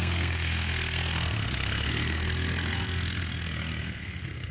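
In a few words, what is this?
ATV engine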